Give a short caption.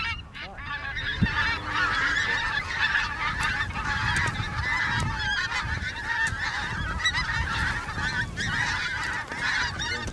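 A large flock of wild geese honking continuously overhead, many birds calling at once. Sharp bangs cut through the calling.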